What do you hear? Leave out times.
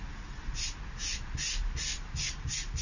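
A paint-loaded piece of foam rubbed and dabbed across the embossed brick surface of a model building wall: a run of short scratchy strokes that come quicker as they go.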